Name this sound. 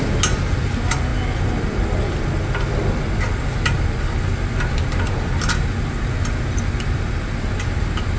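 screwdriver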